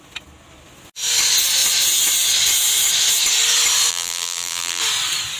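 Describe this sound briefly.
Electric angle grinder with a sanding disc grinding a wooden handle scale.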